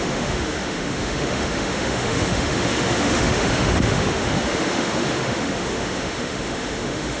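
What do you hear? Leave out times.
Steady rush of the sea seen from a cruise ship.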